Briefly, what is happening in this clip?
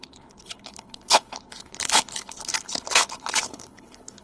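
A trading card pack wrapper being torn open and crinkled by hand.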